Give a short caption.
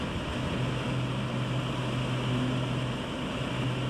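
Peat loading plant machinery running: conveyor belts, hopper and their drives give a steady loud mechanical noise.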